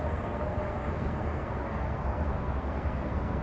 Gerald Ford Freeway, South Haven, Michigan, USA - Gerald Ford Freeway
Ambient recording from packraft while floating the Black River and passing under Gerald Ford Freeway.
Michigan, United States, 20 July 2021, ~12:00